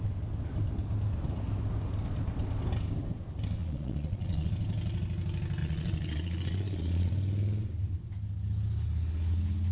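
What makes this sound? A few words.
thunder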